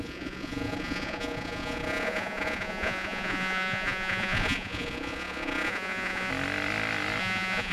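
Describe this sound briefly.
Enduro dirt bike engine heard from on board while riding a dirt track, the revs rising and falling again and again.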